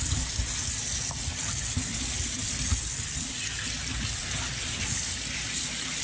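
Kitchen tap running steadily into a sink, the stream splashing over salted cod that are being rubbed by hand to wash the salt off.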